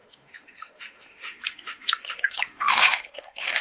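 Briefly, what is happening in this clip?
Close-miked eating of pani puri: crisp hollow puris cracked open with the fingers and bitten whole, with wet chewing and small crackles throughout and four louder bursts of crunching.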